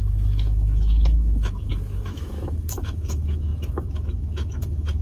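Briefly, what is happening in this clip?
A man biting into and chewing a burger close to the microphone: many small wet mouth clicks and smacks.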